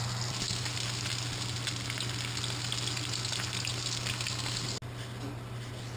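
Breaded fish fillets sizzling and crackling as they shallow-fry in hot oil in a nonstick pan, with a steady low hum underneath. The sizzling cuts off suddenly about four and a half seconds in, leaving a fainter hiss.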